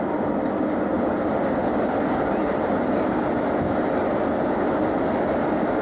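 Class 90 electric locomotive moving slowly along the platform, giving a steady, even machinery noise with no changes.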